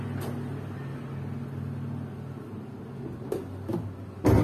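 A steady low hum, a couple of light knocks, then one loud thump near the end.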